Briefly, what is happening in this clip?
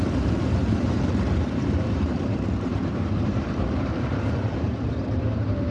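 A pack of winged sprint cars racing, their engines running hard with the pitch rising and falling as they lap the oval.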